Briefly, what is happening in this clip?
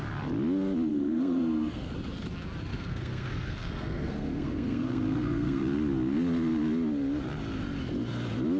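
Motocross bike engine running hard, heard from the onboard camera, its pitch climbing and dropping again and again as the rider accelerates down the straights and rolls off the throttle for the corners.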